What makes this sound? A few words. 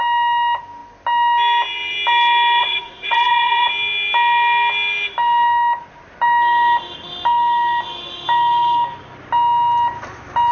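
crossing alarm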